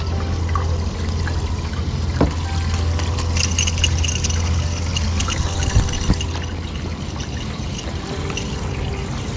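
Boat livewell pump running, water pouring and trickling into the bait well over a steady low hum. The hum fades about two-thirds of the way through, and a few small clicks come from handling the rod and line.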